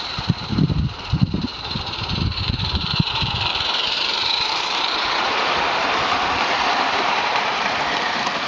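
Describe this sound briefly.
Garden-scale model train running along its track, a steady clattering rumble.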